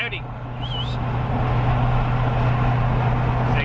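Duramax V8 turbodiesel pickup cruising at highway speed, heard from inside the cab with the windows down: a steady low engine drone under road and wind noise. A short high squeak cuts in about a second in.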